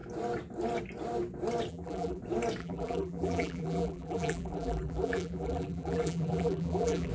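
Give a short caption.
Brastemp top-load washing machine agitating a load of clothes in water on its heavy cycle.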